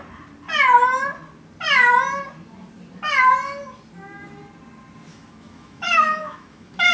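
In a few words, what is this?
cat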